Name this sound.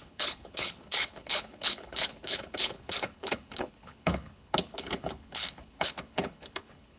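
ratchet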